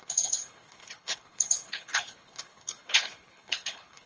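Computer keyboard typing: faint, light key clicks in short, irregular runs.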